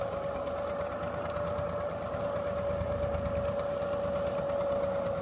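Massey Ferguson 135 tractor engine running steadily, driving a sugarcane crushing machine through a shaft as cane is fed into it, with a steady whine held on one pitch over the engine's dense rattle.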